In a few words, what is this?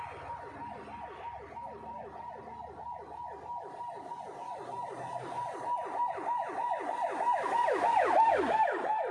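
siren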